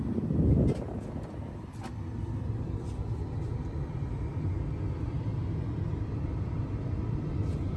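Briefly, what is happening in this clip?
Steady low rush of Airbus A380 cabin noise in cruise flight.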